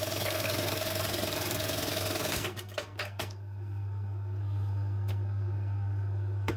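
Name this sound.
buttonhole machine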